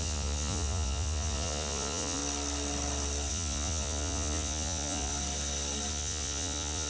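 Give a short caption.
A CNC router's 12 kW water-cooled spindle cutting a mould block under coolant spray: a loud, steady machining whine with several tones over the noise of the cut.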